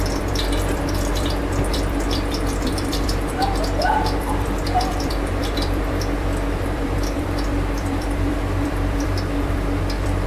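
Hot oil sizzling and crackling steadily at a fried fish-ball cart, over a low hum.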